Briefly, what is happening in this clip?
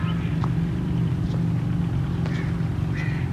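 A steady low hum with a few short, faint bird calls over it.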